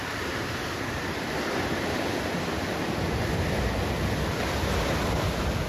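Small waves breaking at the shoreline and washing up over sand, a steady rush of surf that grows louder and peaks about five seconds in.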